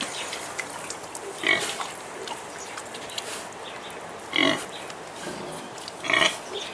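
A boar grunting three times, short grunts a couple of seconds apart, with faint snuffling between them.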